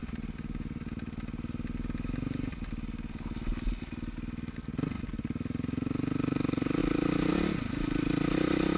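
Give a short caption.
KTM LC4 400 SC's single-cylinder four-stroke engine running under a rider, its pitch rising and falling again and again as the throttle is opened and closed.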